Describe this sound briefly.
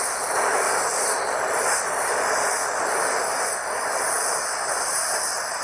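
Oxy-fuel torch flame hissing steadily as it heats a steel strip for bronze brazing, with a filler rod being fed into the joint.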